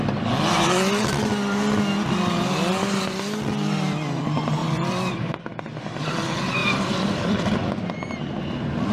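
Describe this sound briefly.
A pack of Ford MSA Formula single-seater race cars passing one after another on track, engines revving and changing gear, their notes overlapping and stepping up and down in pitch.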